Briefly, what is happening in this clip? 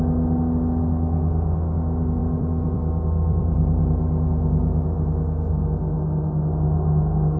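Earth and Moon planet gongs sounding in one continuous, sustained wash: a deep hum of many steady, overlapping tones with no separate strikes standing out.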